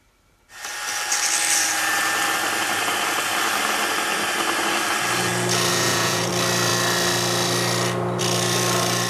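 Delta disc sander running with a copper bar pressed against the spinning abrasive disc: a steady grinding hiss that starts about half a second in and cuts off abruptly just before the end, with a low hum coming in about halfway through.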